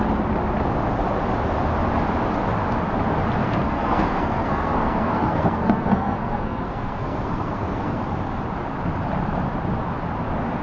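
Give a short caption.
Street traffic.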